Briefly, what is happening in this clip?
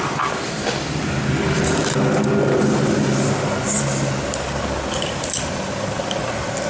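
Light clicks and taps of small metal parts as a VW 1.9 TDI (ALH) diesel injector body and its pieces are handled.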